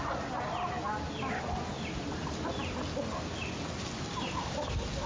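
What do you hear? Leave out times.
A flock of free-range chickens clucking softly.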